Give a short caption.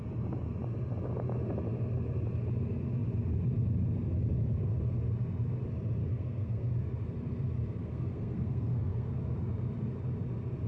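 Steady low rumble of a car driving along an open road, heard from inside the cabin: tyre and engine noise.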